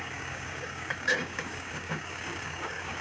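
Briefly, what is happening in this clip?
Heavy diesel engine of a truck or excavator running steadily with a fast even pulse.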